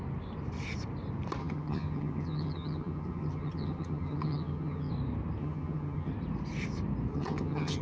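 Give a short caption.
Tennis serves.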